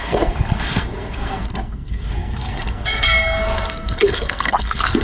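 Shallow lake water sloshing and splashing around hands and a pike as the fish is released back among the rocks, with a few sharp knocks.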